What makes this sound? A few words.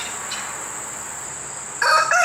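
wood rubbing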